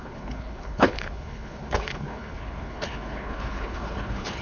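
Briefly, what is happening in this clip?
Two dogs play-fighting on grass: scuffling with a few sharp short clicks or yips.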